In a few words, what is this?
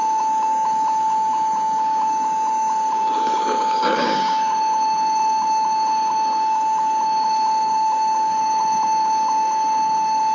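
laptop beeper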